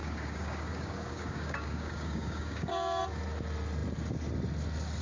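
Caterpillar M318 wheeled excavator's diesel engine running with a steady deep hum as it loads rubble into a dump truck, with stones clattering. A short vehicle horn toot sounds about two and a half seconds in.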